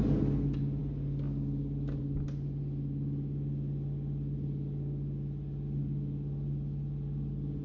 Sound effects > Other mechanisms, engines, machines
20250511 1622 waching machine noise phone microphone
waching machine noise